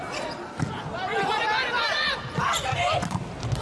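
Volleyball rally: several sharp smacks of hands on the ball as it is served and played, with voices in the arena underneath.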